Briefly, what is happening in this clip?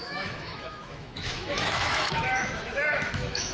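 Basketball game sound in a gymnasium: a ball being dribbled on the hardwood court under the chatter of spectators' voices.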